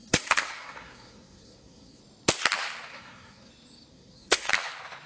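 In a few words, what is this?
rifle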